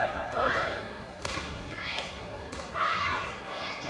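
Badminton rally on an indoor court: sharp racket strikes on the shuttlecock, shoes squeaking on the court floor, and a thud as a player goes down onto the court near the net. The hall echoes.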